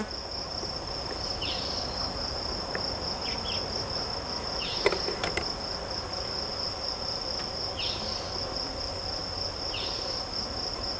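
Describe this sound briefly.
Steady outdoor insect chorus, a continuous high pulsing trill.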